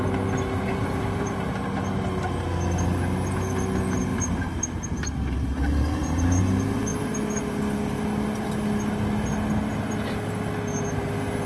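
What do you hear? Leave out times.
Caterpillar D6R XL crawler bulldozer's diesel engine running under load as it works the hillside cut.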